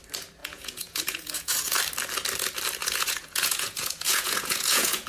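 Foil wrapper of a Panini Mosaic basketball card pack being torn open by hand, crinkling in quick irregular bursts, loudest about two seconds in and again near the end.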